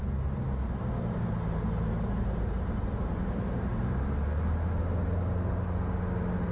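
Cessna Aerobat's piston engine and propeller droning steadily, heard inside the small cabin, with a steady hiss over the top.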